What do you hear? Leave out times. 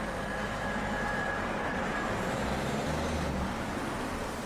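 Motor vehicles passing on a street.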